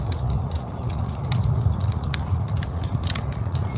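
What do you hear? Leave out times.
Wood logs burning on a fireplace grate, crackling with many irregular sharp pops over a low steady rumble of the flames.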